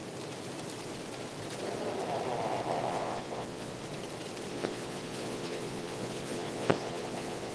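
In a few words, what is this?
wind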